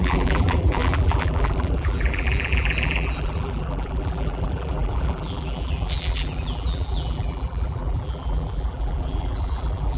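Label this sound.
horse hooves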